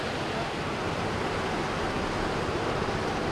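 Steady rush of water spilling over a small mill-pond dam into a shallow brook.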